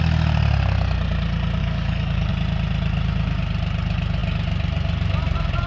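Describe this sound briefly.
Diesel tractor engine running under load as it pulls a trailer up a dirt track.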